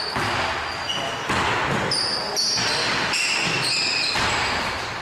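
Basketball being played on an indoor court: the ball bouncing on the floor about once a second, with short high squeaks of shoes on the court.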